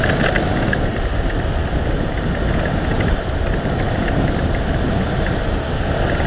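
Motorcycle riding through city traffic: a steady low rumble of wind and road noise.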